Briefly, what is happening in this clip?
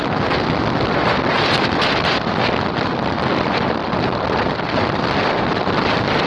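Strong wind buffeting the phone's microphone, steady throughout, with surf breaking on the beach beneath it.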